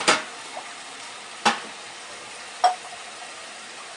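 Rice frying in hot vegetable ghee in an aluminium pot with a steady sizzle, stirred with a wooden spatula that knocks sharply against the pot three times.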